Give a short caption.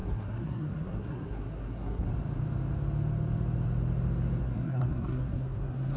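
Car engine and road noise heard from inside the cabin. It is a low, steady hum while the car waits in a traffic queue.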